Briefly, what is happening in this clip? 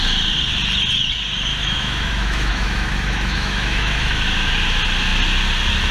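Go-kart engine heard from on board, running steadily at racing speed as a low drone with a constant hiss above it.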